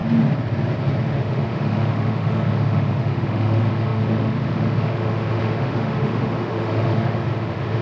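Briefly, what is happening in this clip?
Caterpillar 950GC wheel loader's diesel engine running steadily, heard from inside the cab as it drives.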